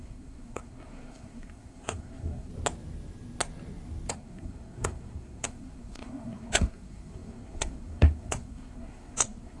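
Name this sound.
ASMR clicks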